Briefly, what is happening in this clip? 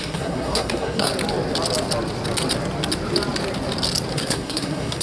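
Poker chips clicking and clacking irregularly as players handle and shuffle them at the table, over a steady murmur of background voices.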